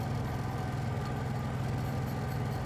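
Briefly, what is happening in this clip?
Semi-truck diesel engine idling steadily.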